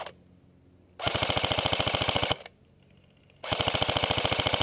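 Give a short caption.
Airsoft electric gun (AEG) firing full-auto, a rapid stream of shots cycling in bursts. Several short bursts come close together.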